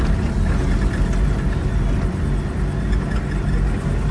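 A vehicle driving along a dirt farm track, heard from inside the cabin: steady engine and tyre noise with a deep rumble.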